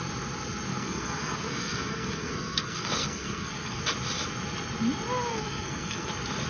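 Noodles being slurped from a bowl in a few quick sucks about three to four seconds in, followed by a short hum that rises and then falls in pitch, over a steady background hiss.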